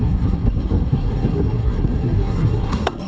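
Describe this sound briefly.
Wind rushing over a bike-mounted camera's microphone as the bicycle descends at speed.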